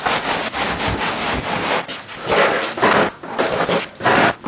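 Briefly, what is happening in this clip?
Rubbing and scraping of a long-handled broom brushing down walls and ceiling corners.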